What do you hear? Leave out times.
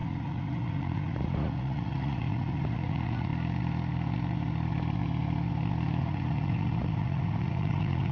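Small diesel engine of a VST Shakti VT-180D (Mitsubishi-type) four-wheel-drive mini tractor running steadily under load as it pulls a rotary tiller through a flooded paddy field.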